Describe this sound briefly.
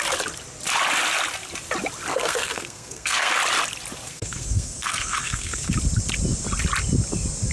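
Pond water scooped up with a frying pan and poured into a metal basin.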